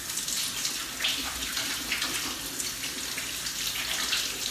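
Water running from a kitchen tap into the sink while hands are washed under it, a steady splashing hiss.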